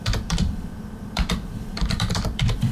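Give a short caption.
Computer keyboard keystrokes.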